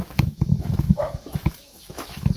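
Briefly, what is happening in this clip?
A dog barking.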